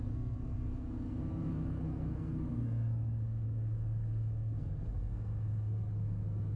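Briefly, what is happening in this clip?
Duramax 6.6L V8 turbodiesel truck driving: a steady low engine drone with road noise.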